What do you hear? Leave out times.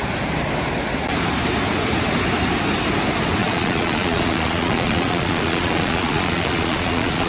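Steady rush of a waterfall, white water cascading down a rock channel into a pool.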